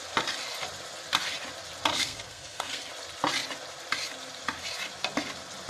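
Onion, garlic and tomato masala sizzling in hot oil in a steel kadhai while a metal ladle stirs it, scraping and knocking against the pan in sharp clicks about once a second.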